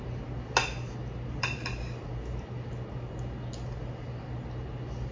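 Metal fork and spoon clinking against a plate while food is scooped up: a sharp clink about a second in, two more just before two seconds, and a lighter one near four seconds, over a steady low hum.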